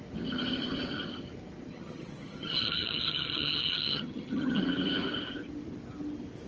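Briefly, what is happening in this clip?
Light snoring from a sleeping person.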